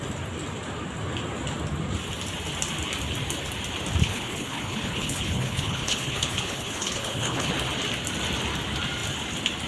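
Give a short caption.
Rain falling steadily on a concrete courtyard.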